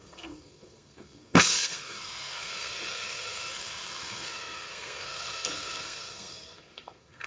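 Oxy-fuel cutting torch lit off a gas saver valve's pilot light: a faint gas hiss, a sharp pop of ignition, then the flame burning with a steady loud hiss. The hiss dies away near the end once the torch is hung on the gas saver's lever, which shuts off the gas.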